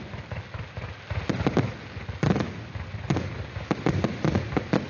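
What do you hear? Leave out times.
Fireworks display finale.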